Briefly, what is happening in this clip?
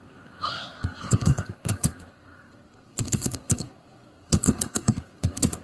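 Typing on a computer keyboard: clusters of key clicks with short pauses between the words.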